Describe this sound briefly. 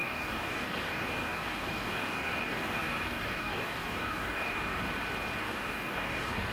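Class 66 diesel freight locomotive approaching slowly, its engine running steadily as a low rumble with a constant high-pitched whine over it.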